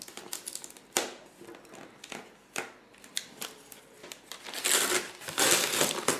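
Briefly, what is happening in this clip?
Plastic packing tape being peeled off a polystyrene shipping box and crumpled in the hand.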